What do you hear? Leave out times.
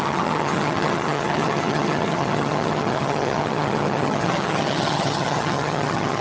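Steady traffic noise.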